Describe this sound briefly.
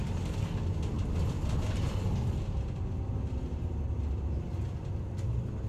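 Isuzu Erga Mio city bus's diesel engine and road noise, heard from inside the bus.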